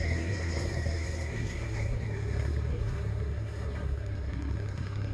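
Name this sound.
tractor engine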